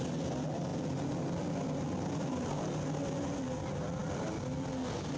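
Thundercat racing inflatables' outboard engines running hard at speed: a steady, loud drone whose pitch wavers slightly as the boats ride the chop.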